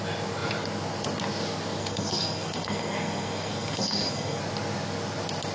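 Computer mouse button clicking, about a dozen sharp clicks, mostly in quick pairs, over a faint steady hum. A few short high chirps sound between them.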